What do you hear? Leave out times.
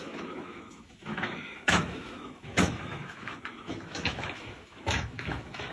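Footsteps crunching and scuffing on the loose rock floor of a mine tunnel: irregular steps and scrapes.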